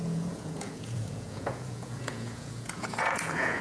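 Tarot cards being gathered up off a glass tabletop: faint scattered ticks of cards sliding and tapping, with a brief louder flurry of clicks about three seconds in as the deck is stacked.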